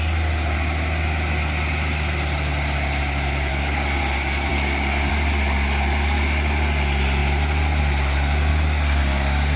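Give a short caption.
Hino 500 dump truck's diesel engine running steadily under load as the loaded truck climbs a dirt hill, growing louder as it draws near.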